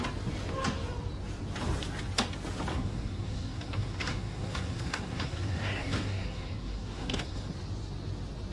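Bedsheets rustling, with scattered soft clicks and a sharper knock about two seconds in, as two people shift about under a sheet in bed.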